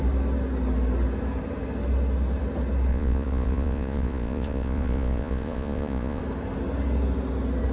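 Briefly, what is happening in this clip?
Mini excavator's diesel engine running steadily at about 1,900 rpm, heard from inside the closed cab: a deep, even rumble with small swells in level.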